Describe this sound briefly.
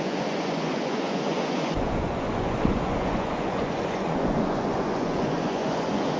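Rushing whitewater of the Nantahala River running high.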